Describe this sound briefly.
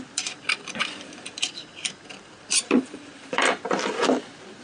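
Hand tools and small steel parts clinking and knocking against a moped's metal clutch drum and the workbench: scattered metallic taps and clatters.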